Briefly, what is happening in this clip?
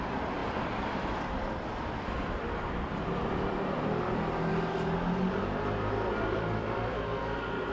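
Road traffic passing close by: vehicles go past one after another, swelling and fading.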